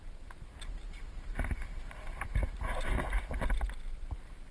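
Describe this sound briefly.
Hikers' footsteps and gear rustling on a rocky trail: scattered scuffs and knocks.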